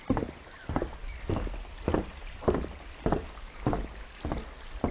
hoscheid, wooden bridge
Walking on a wooden bridge that crosses a small stream
Hoscheid, Holzbrücke
Auf einer Holzbrücke, die einen kleinen Fluss überquert.
Hoscheid, pont de bois
Sur un pont de bois qui traverse un petit ruisseau.
Projekt - Klangraum Our - topographic field recordings, sound objects and social ambiences